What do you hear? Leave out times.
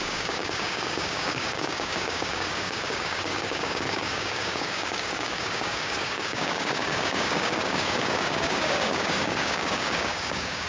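Steady rain falling on foliage, a dense hiss full of small patters and drips, with a thin steady high tone above it. A few short gliding calls sound.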